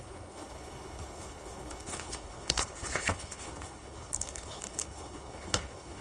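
A paper sticker sheet being handled over a journal page: a run of small crinkles, rustles and clicks, with one sharper click near the end.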